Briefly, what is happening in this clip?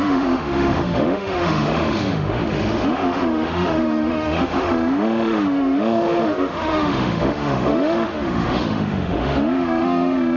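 2013 Kawasaki KX250F four-stroke single-cylinder motocross engine, heard close up from on the bike, revving up and dropping back again and again as the throttle is opened and closed.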